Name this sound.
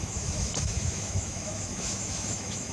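cricket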